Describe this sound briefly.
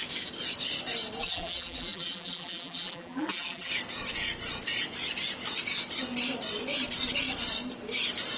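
A kitchen knife blade scraping back and forth on a wet whetstone in quick, even strokes, with two brief pauses.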